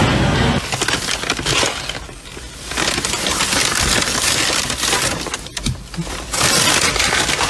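Packaging being handled, crinkling and rustling in three bursts with short pauses between.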